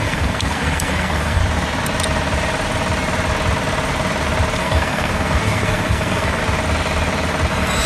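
Steady low machine drone in the background, with a few light clicks of plastic parts being handled as a carpet-extractor pump is worked into place on its mount.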